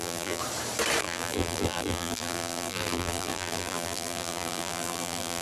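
Kitchen utensils and containers knocking and clattering on the counter and pan, a quick run of knocks between about one and three and a half seconds in. Under them, a frying pan of jackfruit in coconut milk sizzles faintly and steadily.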